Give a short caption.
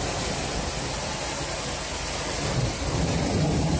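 Carpet-cleaning extraction wand worked along carpet, its vacuum suction and cleaning-solution spray making a steady, loud rushing hiss.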